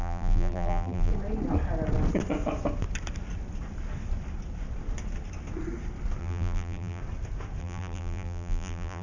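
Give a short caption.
Handheld camera carried along a corridor: uneven low thumps of footsteps and handling over a steady hum.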